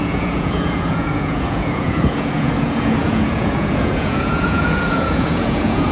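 Munich U-Bahn Type A train pulling into an underground station: a steady rumble of wheels and motors with held whining tones, growing slightly louder, and a brief higher whine about four and a half seconds in.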